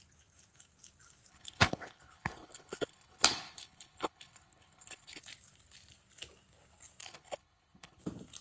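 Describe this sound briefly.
Rabbits chewing and tearing Chinese broccoli leaves and stems: a scatter of faint crisp crunches and rips.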